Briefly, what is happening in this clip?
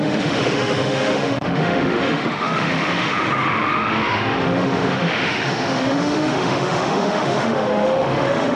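Car-chase soundtrack: engines revving up and down in pitch, with tyres squealing a few times.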